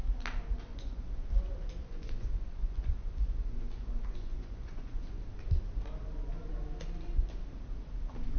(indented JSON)
{
  "title": "Ku Dziurze valley, Dziura Cave, water drops",
  "date": "2011-09-05 18:02:00",
  "latitude": "49.27",
  "longitude": "19.94",
  "altitude": "1040",
  "timezone": "Europe/Warsaw"
}